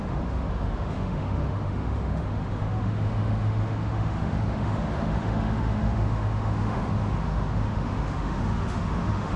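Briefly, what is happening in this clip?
City street traffic.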